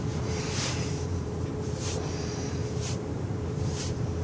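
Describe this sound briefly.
Hands rubbing and pressing over a T-shirt on a person's back in a sports massage.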